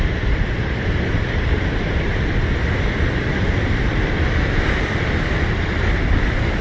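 Steady rush of ocean surf breaking and washing around shoreline rocks, with wind rumbling on the microphone.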